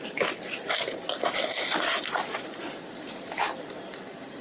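Dry leaf litter crunching and crackling under a long-tailed macaque's hands and feet as it walks and sits down: a cluster of sharp crunches in the first two seconds or so, then one more about three and a half seconds in.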